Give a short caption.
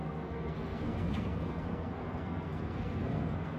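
Cabin noise of a BMC Procity city bus on the move: its Cummins ISB turbo-diesel engine and road noise run steadily.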